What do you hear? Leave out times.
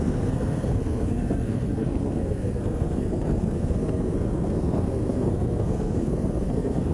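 Steady wind rush over the microphone and the drone of a Honda motorcycle with sidecar cruising on the open road.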